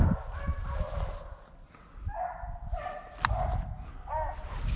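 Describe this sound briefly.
A pack of rabbit hounds baying in full cry, many voices overlapping almost without pause: the sign that they have jumped a rabbit and are running its trail.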